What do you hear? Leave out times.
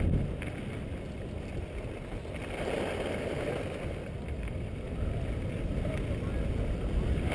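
Wind rushing over the microphone of a skier's camera on the way downhill, with the steady hissing scrape of skis on packed snow.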